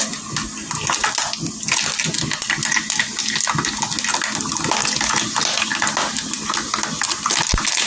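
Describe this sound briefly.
Turkey bacon sizzling and spattering in hot grease in a skillet: a steady, dense crackle of fine pops with a high hiss.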